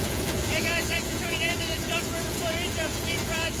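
Race car engines running, a steady low rumble, under a man's voice.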